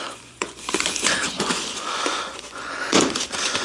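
Foam and plastic packaging being handled and pulled off a bicycle frame, rustling and crinkling, with a sharp click about three seconds in.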